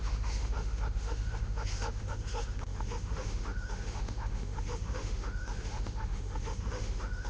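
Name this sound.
dog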